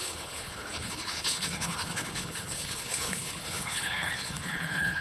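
Dog panting quietly.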